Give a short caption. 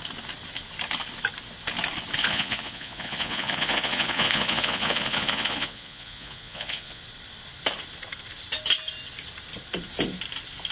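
Makita half-inch corded drill with a mixing paddle, mixing thin-set tile mortar in a plastic bucket.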